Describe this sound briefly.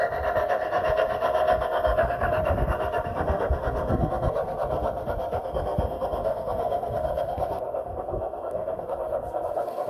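Garden-railway model Climax geared locomotive running along the track: a steady whirring whine from its electric motor and geared drive.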